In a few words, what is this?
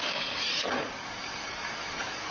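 DVD drive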